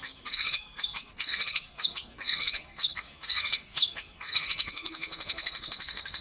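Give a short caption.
Long-tailed shrike (cendet) calling in fast, dense, high-pitched chatter.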